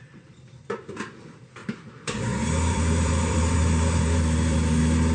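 A few light knocks, then about two seconds in a countertop blender motor switches on abruptly and runs steadily with a low hum, blending canned peeled tomatoes into sauce.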